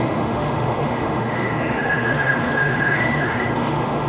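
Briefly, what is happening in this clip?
A JR Kyushu 813-series electric train rolling slowly into a station under braking: a steady running rumble with thin, high squeals from the wheels on the rails.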